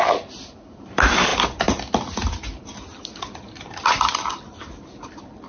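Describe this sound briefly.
Black Shiba Inu going after an upturned paper cup on a table to get the treat under it: a few soft scuffs.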